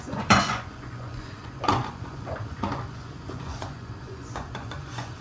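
A metal knife clinking and knocking inside a tin can in a series of irregular strikes, the loudest about half a second in, as it jabs at and breaks up old candle wax.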